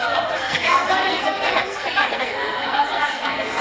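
Indistinct chatter of many voices talking over one another, with no single voice standing out.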